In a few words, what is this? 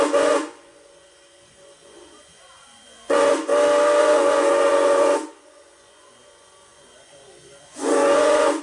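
steam whistle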